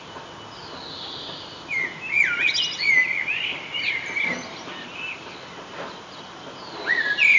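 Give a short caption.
Small songbirds chirping and singing, many short high calls and phrases overlapping.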